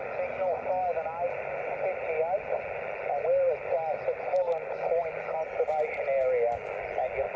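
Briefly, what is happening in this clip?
Voice of a distant amateur station on the 7 MHz (40 m) band, received on single sideband and heard through a Yaesu portable transceiver's speaker: thin, narrow-band speech over band noise.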